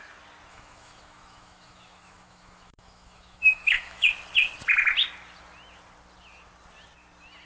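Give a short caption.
A small songbird singing in short phrases of rapid chirps, one of them a quick even trill of about ten notes.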